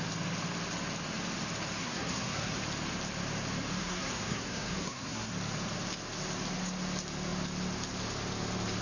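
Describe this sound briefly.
Steady heavy rain falling on wet pavement, with a steady low hum underneath that swells and fades slowly.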